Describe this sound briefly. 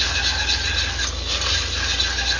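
Wire whisk stirring a thick butter-and-flour roux in an enameled cast-iron pot, scraping steadily and rapidly against the pot's bottom and sides.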